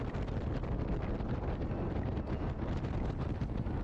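Heavy wind buffeting on the action camera's microphone aboard a jet boat running fast on a river, with the boat's engine and rushing water underneath. Loud and steady throughout.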